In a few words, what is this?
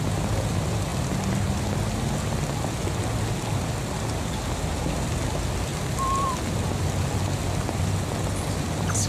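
rain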